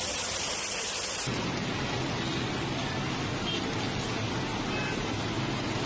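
Steady rushing noise of heavy rain and floodwater in a rainstorm. It jumps suddenly louder and deeper about one and a half seconds in.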